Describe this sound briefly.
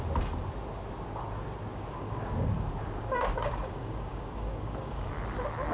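Goat brains frying in oil and onion liquid in a wok on a gas burner: a faint, steady simmer, with a few brief pitched calls in the background.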